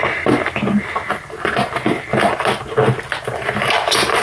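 Hands unpacking a small product box: packaging rustling and crinkling, with irregular clicks and light taps.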